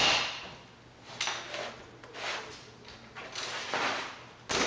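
A thin floor sheet being handled on a workbench and laid onto a tubular trailer frame: a click at the start, several short scraping swishes as the sheet slides, and a sharp knock near the end as it meets the frame.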